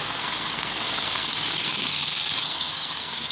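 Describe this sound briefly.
Kubota crawler combine harvester's diesel engine running as the machine moves.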